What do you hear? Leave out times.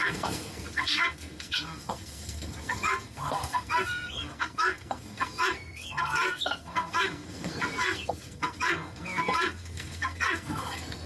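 Fowl clucking.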